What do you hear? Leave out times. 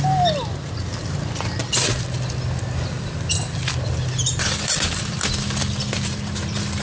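Plastic cling film crinkling and crackling in scattered small clicks as the stretched wrap is handled, over a steady low hum.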